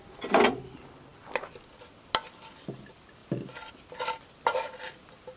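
A wooden spatula scraping food out of a cast iron skillet onto a plate, in a series of separate scrapes and knocks. There is a sharp click about two seconds in, and a couple of short ringing clinks of the pan against the plate near the end.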